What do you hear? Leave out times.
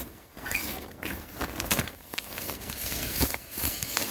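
Tent door zipper being run open in several strokes, with the tent's nylon fabric rustling between them.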